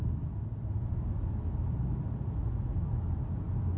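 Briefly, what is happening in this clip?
Car driving at road speed, heard from inside the cabin.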